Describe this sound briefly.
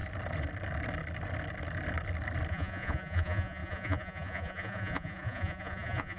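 Steady wind rush on the camera microphone with a low road rumble, from a bicycle coasting fast downhill on asphalt.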